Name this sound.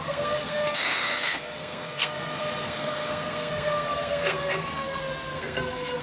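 welding arc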